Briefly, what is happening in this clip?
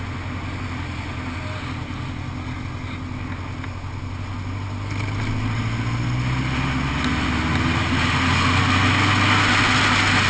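Honda CBF 600 SA motorcycle's inline-four engine running on the move, rising in pitch a few times as it accelerates.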